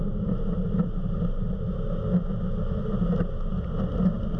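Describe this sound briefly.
Eliminator 31 XO Speedster performance boat under power, a low, steady engine drone mixed with the rush of water and wind as it accelerates from about 17 to about 64 mph.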